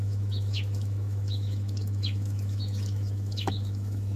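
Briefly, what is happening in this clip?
Samsung top-load washing machine filling: water pours into the drum onto the clothes with light splashing, over a steady low hum from the machine that swells a few times.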